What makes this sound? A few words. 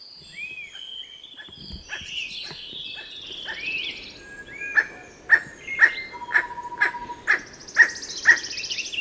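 toucanet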